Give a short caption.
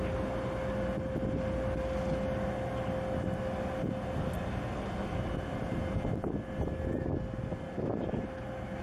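Distant low, steady rumble of an old refrigerated cargo ship's diesel engine under way.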